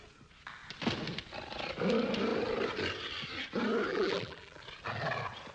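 Dog snarling and growling aggressively, starting about half a second in and going on in several bouts with brief pauses.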